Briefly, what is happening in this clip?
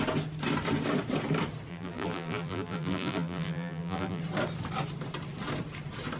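Power-supply cables being handled and tucked inside a metal PC case by a rubber-gloved hand: an irregular run of small clicks, rustles and knocks of plastic connectors and wires against the case.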